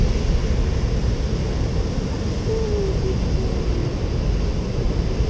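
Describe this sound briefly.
Steady wind noise buffeting the microphone.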